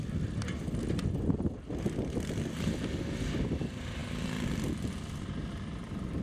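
Off-road buggy's engine running hard as it is driven around a dirt track, heard from across the field, rising and falling with the throttle.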